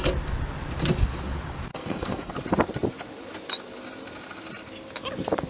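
Light metal clicks and knocks of a wrench and socket extension being handled at a car's crankshaft pulley. They are scattered at first and go quieter past the middle, with one sharp clack near the end.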